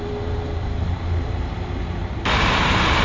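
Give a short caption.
F4U-4 Corsair's radial engine droning steadily, heard from inside the cockpit in flight.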